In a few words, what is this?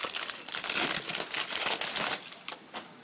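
card pack wrapper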